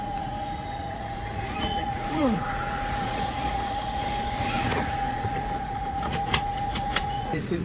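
Toyota Innova HyCross cabin warning tone: one steady beep held without a break, cutting off suddenly at the end, sounding while the hybrid system is stopped and tied to the seat belts. Two sharp clicks come just before it stops.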